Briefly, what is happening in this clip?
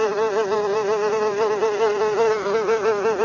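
Housefly buzzing in flight.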